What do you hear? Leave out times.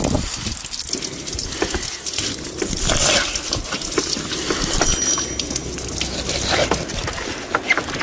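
Water trickling and pouring from a hose over a large fish as it is washed on a table, with irregular knife scrapes and wet handling knocks against its skin.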